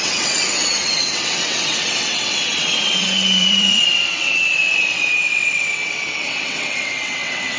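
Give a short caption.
Turbomeca Palouste gas-turbine air start unit running at steady speed: a high, steady whine over a rush of air.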